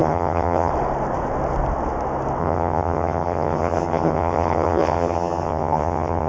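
A river running steadily, with a hooked Atlantic salmon splashing and thrashing in the shallow water at the bank as it is drawn in, a few sharp splashes standing out.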